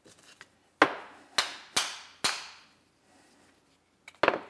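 A series of sharp clicks and taps from a wooden grip panel being worked off a steel revolver grip frame: four crisp clicks about half a second apart, then a couple of quieter ones near the end.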